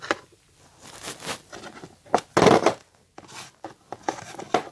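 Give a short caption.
Small plastic toy figures and toy furniture being handled on a tabletop.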